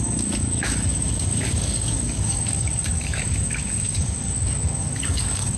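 A steady, high-pitched insect buzz, with a few faint, scattered ticks and clicks over a low rumble.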